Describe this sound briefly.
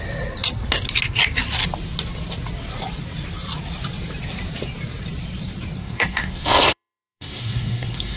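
Snail preparation by hand.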